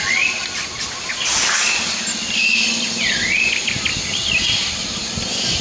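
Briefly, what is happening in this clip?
Birds calling again and again, short chirps with quick down-and-up glides, over steady outdoor background noise, with a few brief rushes of noise.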